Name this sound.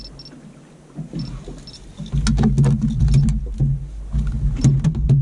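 boat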